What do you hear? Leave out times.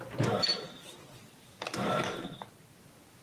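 Bread machine on its dough setting.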